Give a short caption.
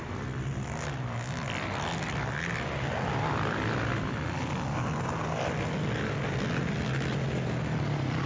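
Racing quad bike (ATV) engines revving hard on a motocross track, the pitch rising and falling as the riders work the throttle. Several quads are heard in turn.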